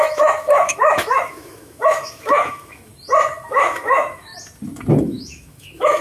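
A dog barking repeatedly, in quick bouts of several barks with short pauses between them.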